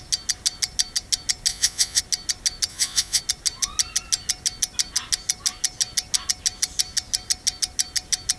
Unnamed Road, Malton, UK - pocket watch ticking ...
pocket watch ticking ... a rotary pocket skeleton watch ticking ... jrf contact mics attached to shell to olympus ls 14 ...